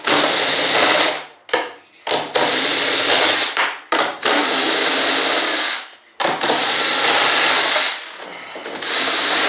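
Cordless drill running in about half a dozen runs of one to two seconds with short pauses and quick blips between, backing out the screws that hold the wing mold together so it can be opened.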